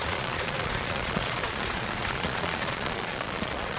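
Steady hiss of rain falling, an even noise with no distinct events.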